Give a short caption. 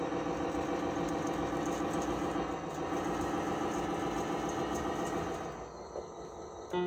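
Radio-controlled truck's drive motor whining steadily as it tows a model bulldozer's loose track across concrete, the track links rattling and clicking.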